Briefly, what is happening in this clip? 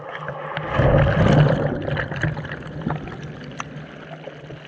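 Surf heard from under the water through a submerged camera's housing: a muffled sloshing and gurgling.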